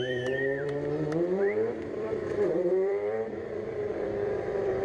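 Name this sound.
motorcycle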